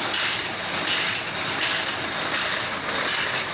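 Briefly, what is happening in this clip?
Automatic band-saw blade sharpening machine at work: the grinding wheel grinds each tooth in turn while the blade is stepped along tooth by tooth. This makes a steady, evenly repeating run of short clacks and grinding rasps.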